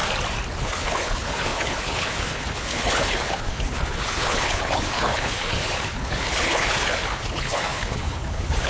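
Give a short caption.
Small river waves lapping at the bank.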